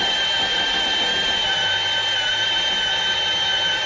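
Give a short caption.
Cordless drill running under load, boring through 3/4-inch steel plate. The motor gives a steady whine that drops a little in pitch as each run starts cutting. It goes in three long runs.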